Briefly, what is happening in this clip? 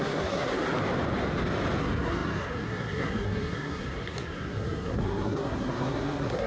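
Ocean surf breaking and washing up the sand, with wind buffeting the microphone.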